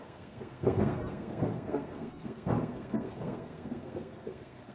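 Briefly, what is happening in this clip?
Thunderstorm.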